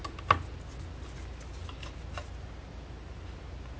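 A few faint clicks and taps as a screwdriver engages and turns the screws that hold a clear acrylic base plate to a router, with one sharper click about half a second in. A low steady hum sits underneath.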